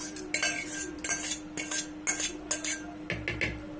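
Curd being spooned into a plastic mixer-grinder jar: a spoon scrapes and clinks against the bowl and jar, two or three times a second, over a faint steady hum.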